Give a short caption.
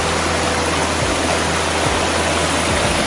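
Rocky woodland creek rushing over small cascades and waterfalls: a steady, even rush of water.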